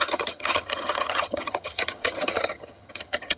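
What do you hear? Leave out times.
Precision screwdriver backing screws out of a graphics card's metal back cover.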